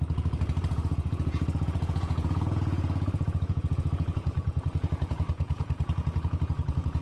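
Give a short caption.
Royal Enfield single-cylinder motorcycle engine running at low revs with a steady, even thump, the bike riding slowly over a loose stony track.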